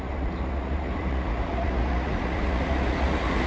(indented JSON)
{
  "title": "Hukou Township, Hsinchu County - high-speed railroads",
  "date": "2017-08-12 17:34:00",
  "description": "Near high-speed railroads, traffic sound, birds sound, Suona, Zoom H6XY",
  "latitude": "24.88",
  "longitude": "121.07",
  "altitude": "146",
  "timezone": "Asia/Taipei"
}